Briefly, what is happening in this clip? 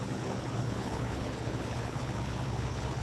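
Four Allison T56 turboprop engines of a C-130 Hercules running as the aircraft taxis. There is a steady propeller drone with a high-pitched turbine whine over it.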